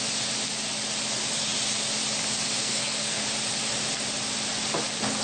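Thin pork chops sizzling on a hot stovetop griddle, a steady frying hiss with a low hum underneath. Two short knocks come about four and a half seconds in.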